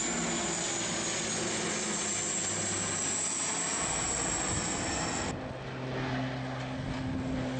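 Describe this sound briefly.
Turboprop airliners (an ATR 72 and De Havilland Canada Dash 8-400s) flying low overhead: the steady drone and hum of their propellers and engines.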